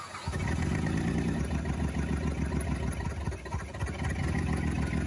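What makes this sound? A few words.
car engine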